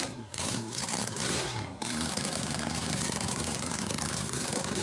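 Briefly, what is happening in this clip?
Holden HG drag car's engine running at a loud, lumpy idle.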